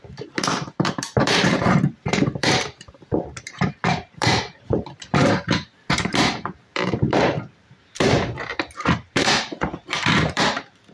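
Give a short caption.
Studded Puma Ultra football cleats stamping down on a toy school bus on a wooden floor: irregular clusters of knocks and thuds.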